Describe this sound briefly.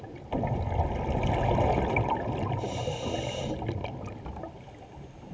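Scuba diver breathing through a regulator underwater.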